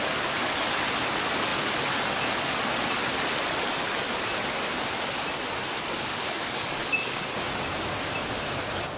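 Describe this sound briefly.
Mountain stream rushing over rocks.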